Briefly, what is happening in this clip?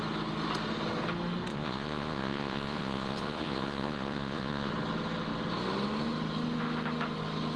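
Hydraulic excavator's diesel engine running steadily.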